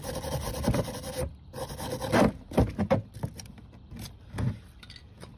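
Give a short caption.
Brake caliper parts being scrubbed clean after a degreaser spray: irregular rubbing and scraping.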